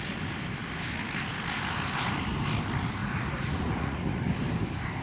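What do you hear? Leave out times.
Cessna 310E's twin six-cylinder piston engines and propellers running at low power as the plane rolls out along the runway after touchdown.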